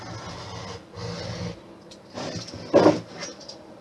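Craft knife blade scoring lines into wood along a metal ruler: a few soft scraping strokes, then a louder knock about three seconds in.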